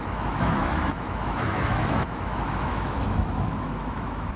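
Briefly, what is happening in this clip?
Street traffic noise.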